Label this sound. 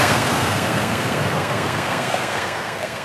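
ocean waves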